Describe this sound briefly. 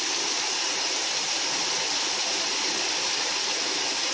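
Small garden waterfall splashing steadily into a pond, a continuous even rush of falling water.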